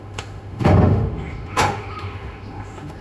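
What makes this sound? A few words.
oven door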